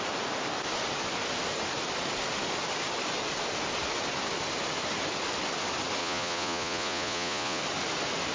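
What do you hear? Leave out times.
Mountain river rushing, a steady, even roar of fast-flowing water.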